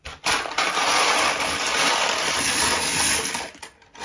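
A pile of small LEGO 2x2 plastic bricks pouring out of a small cardboard box onto a tabletop. It is a continuous rattling clatter of many bricks falling and tumbling over one another, starting about half a second in and lasting about three seconds.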